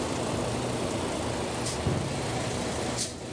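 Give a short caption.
Semi-truck diesel engines running steadily at idle close by, with a low steady hum.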